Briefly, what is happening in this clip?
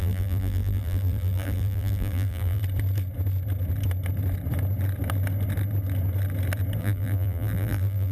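Steady loud low rumble of a bicycle rolling along a street, taken up as road vibration and wind through a seat-post-mounted GoPro Hero 2.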